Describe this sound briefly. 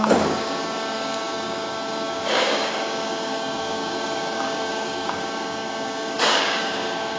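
LUCAS VBU 400 hydraulic trimming and beading machine running with a steady hum of several tones.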